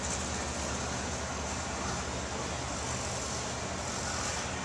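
Steady background din of a drag-racing pit area: a low engine-like drone under an even hiss, with no separate knocks or bursts standing out.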